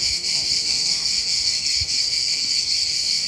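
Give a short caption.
Cicadas keeping up a steady, unbroken high-pitched chorus.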